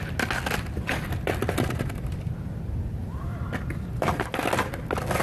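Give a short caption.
Skateboard clacking and knocking on a concrete sidewalk as the tail is stepped on and the board is popped, tipped and dropped back onto its wheels: a run of sharp, irregular knocks.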